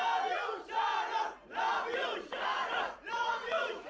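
A group of press photographers shouting over one another to get the attention of the people posing: many loud, overlapping calls in about five bursts, each under a second long.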